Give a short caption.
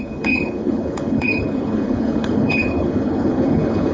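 Foldable walking-pad treadmill's motor and belt running with nobody on it, the hum growing louder as the speed is stepped up. Five short high beeps from the treadmill mark each speed step.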